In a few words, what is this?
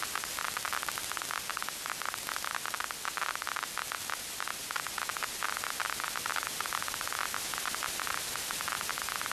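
static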